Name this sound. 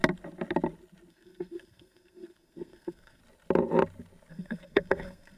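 underwater water noise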